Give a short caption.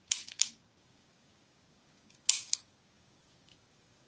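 Plastic clicks of a multi-colour retractable ballpoint pen's colour sliders being worked: a quick run of about ten clicks.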